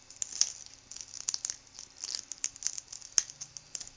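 Small clicks, taps and crinkling as fingers work a ribbon cable and its tape into the connector on the back of a replacement laptop LCD panel, with one sharper click a little over three seconds in.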